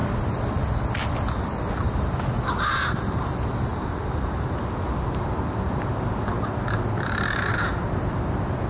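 A crow cawing three times, short harsh calls spaced a few seconds apart, the last near the end, over a steady high-pitched drone of insects.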